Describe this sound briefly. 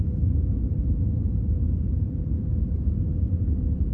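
Airliner cabin noise on landing: a steady low rumble with a faint steady whine that fades out.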